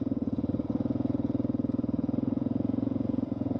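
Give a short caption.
Dirt bike engine running steadily while being ridden.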